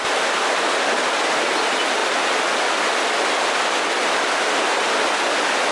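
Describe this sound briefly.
A steady, even rushing hiss with no distinct events.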